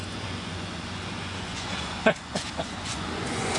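Single-cylinder clone small engine with a newly finished exhaust pipe, running steadily. A few sharp clicks come between about two and two and a half seconds in.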